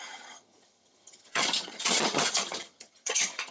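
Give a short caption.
Bench vise crushing a Black & Decker cordless screwdriver.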